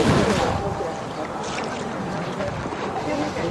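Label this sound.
waves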